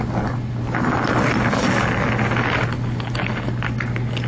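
Light clicking and rattling of plastic toy trains being handled and moved along the track: a soft shuffle, then a run of short sharp clicks.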